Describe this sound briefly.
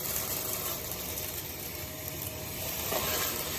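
Vacuum cleaner running steadily with a faint steady whine from its motor. Debris from the carpet crackles and clicks now and then as it is sucked up.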